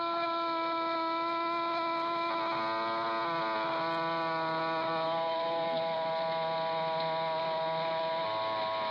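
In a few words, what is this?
commentator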